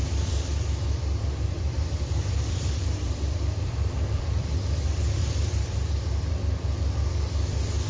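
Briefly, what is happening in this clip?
Steady low rumble of moving air in a spray booth.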